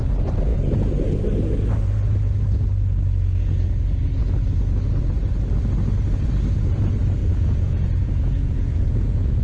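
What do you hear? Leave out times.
Motorcycle engine running steadily under way, a constant low rumble, with wind rushing over the microphone.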